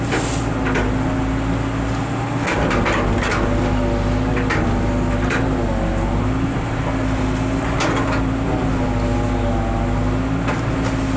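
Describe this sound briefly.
Hitachi long-reach excavator's diesel engine running steadily, its pitch dipping a little as the hydraulics take load. Repeated clanks and knocks come from the bucket and arm as mud is dumped and the bucket digs into the riverbed, with some water churning.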